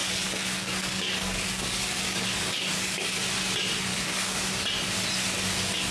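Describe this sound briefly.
Chopped chilies, tomato and leaves sizzling steadily in hot oil in a wok while being stirred, with a metal spatula scraping and tapping against the pan now and then. The vegetables are being sautéed until they wilt.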